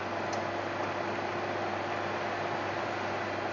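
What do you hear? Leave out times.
An 1800 W wall-mounted electric bathroom heater's blower running: a steady rush of air over a low, even hum.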